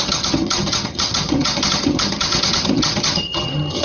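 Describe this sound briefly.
Rapid, continuous keystrokes on a 1929 Continental Standard manual typewriter, with typebars striking the platen, broken by a few short pauses.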